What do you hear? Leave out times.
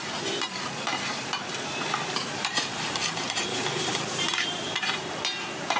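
Eggs sizzling on a large flat griddle while a metal spatula scrapes and chops them, with frequent sharp clacks of the spatula against the metal.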